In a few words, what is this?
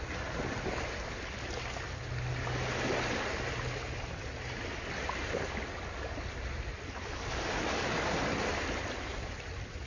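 ocean waves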